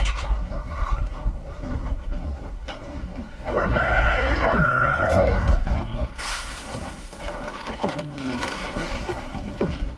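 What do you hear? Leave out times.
Chickens clucking in a coop.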